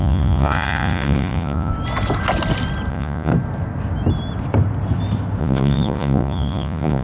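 Water splashing and slapping with irregular sharp knocks against a small boat's hull while a hooked redfish is fought, with a noisy splash about half a second in. Short high chirps repeat about once a second.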